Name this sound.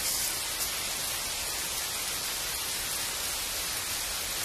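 rain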